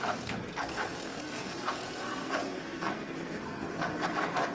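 Small irregular clicks and taps as hands handle the wires of a toy harvester model, over a steady hiss.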